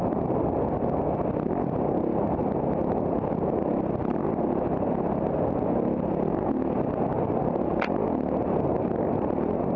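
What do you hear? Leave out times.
Honda CRF450RX dirt bike's 450 cc single-cylinder four-stroke engine running steadily under throttle, heard through a bike-mounted camera.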